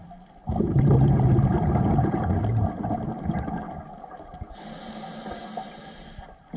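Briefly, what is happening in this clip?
Scuba diver breathing through a regulator underwater.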